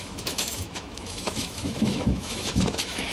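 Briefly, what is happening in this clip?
A few soft knocks and thumps.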